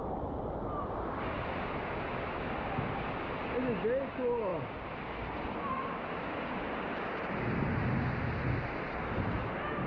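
Steady rushing and splashing of water from the waterfalls and water spouts along a lazy river tunnel, growing fuller and brighter about a second in. A brief high, rising-and-falling voice call comes about four seconds in.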